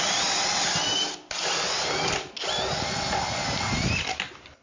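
Cordless hammer drills, a DeWalt FlexVolt DCD999 and a Flex 24V turbo drill, boring 1-1/4-inch auger bits through a wooden beam, with the motors running hard under heavy load and the wood chips tearing. The sound cuts out briefly twice and dies away near the end as the boring finishes.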